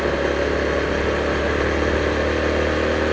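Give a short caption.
KTM Duke 390's single-cylinder engine with stock exhaust, running under steady throttle.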